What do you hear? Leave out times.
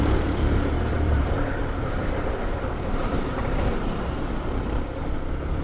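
Motorcycle riding on a road.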